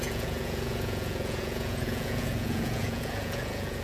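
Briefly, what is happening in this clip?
Vehicle engine running steadily while driving, a low even drone.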